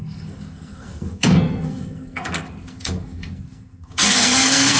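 Cordless drill-driver backing a screw out of the sauna heater's metal base plate; the motor runs steadily for the last second and a half. Earlier comes a single sharp knock, then a few light clicks.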